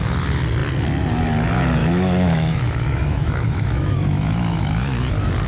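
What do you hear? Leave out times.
Several motocross motorcycle engines revving hard, overlapping, their pitch rising and falling again and again as the riders throttle through the climb and the jump.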